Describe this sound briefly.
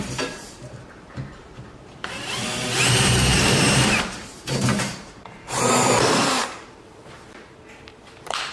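Cordless drill boring holes through an aluminium profile into chipboard.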